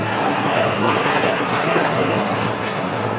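Twin-engine jet airliner flying overhead, its engines a steady rushing noise.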